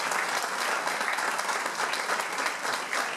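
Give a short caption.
Audience applauding, many hands clapping steadily at the close of a talk.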